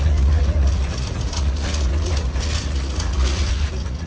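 Clicks and rustling of packaged thank-you cards being handled on a metal peg-hook rack, over a steady low rumble.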